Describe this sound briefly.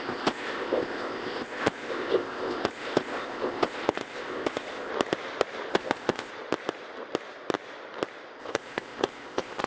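Aerial fireworks bursting: a steady run of sharp bangs and crackles over a continuous noisy background.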